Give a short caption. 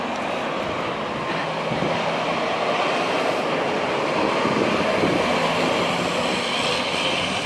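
Cummins ISM 10.8-litre six-cylinder turbo diesel of a semi truck running.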